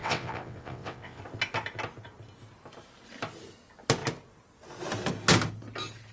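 Clicks, taps and clunks of a bare aluminium Harley-Davidson Sportster engine case being handled and turned over on a workbench. Two sharp knocks, about three and a half and five seconds in, are the loudest.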